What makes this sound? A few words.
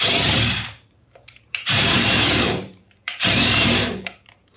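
RC toy truck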